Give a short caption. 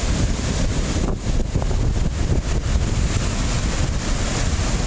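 Strong wind buffeting the microphone, over lake waves breaking on the shore, a steady loud rushing noise heavy in the low end.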